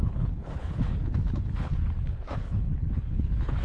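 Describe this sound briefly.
Strong wind buffeting the microphone: a heavy, rumbling roar with irregular gust thumps.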